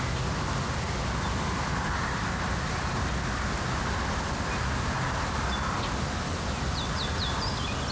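Steady low outdoor rumble, with a bird chirping in quick, short, high notes over the second half.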